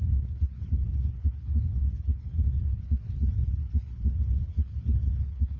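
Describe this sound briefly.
Stethoscope recording of a child's cervical venous hum: a continuous low hum with the heartbeat pulsing steadily through it. This is a normal finding, the most common continuous murmur in children.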